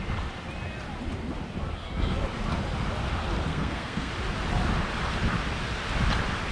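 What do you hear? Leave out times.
Wind buffeting the microphone, a low uneven rumble, over a soft wash of harbour water.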